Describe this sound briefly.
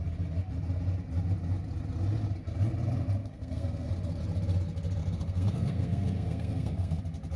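Red first-generation Camaro drag car's race engine idling steadily.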